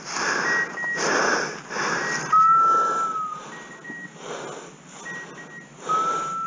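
Heavy breathing from a person on foot, a rasping breath about once a second. Two steady high tones, each about a second long and dipping at the end, sound over it, along with fainter short high beeps that repeat every second or two.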